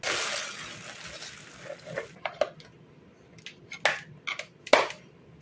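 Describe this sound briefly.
Kitchen clatter.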